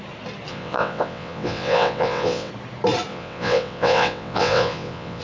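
Wooden spatula scraping cooked samosa filling across a non-stick frying pan into a bowl, in a string of short scrapes. There is a single sharp knock about half a second in.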